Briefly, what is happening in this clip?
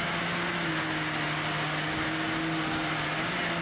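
Machinery of an LBL Brenta CD horizontal bandsaw mill running: a steady motor hum whose pitch drifts up and down, over a constant hiss.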